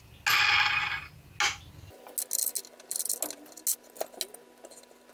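A sharp metallic clink about half a second in that rings for about a second, followed by a second click. Then a run of small metallic clicks and scrapes as a steel wing nut is turned down a threaded stud in a wooden block.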